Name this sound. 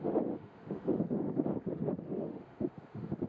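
wind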